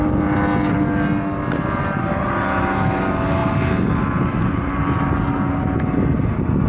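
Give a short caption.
Radio-controlled Extra 260 aerobatic model plane flying with its ZDZ 180 two-stroke petrol engine and propeller running.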